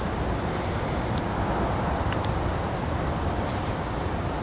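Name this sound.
cricket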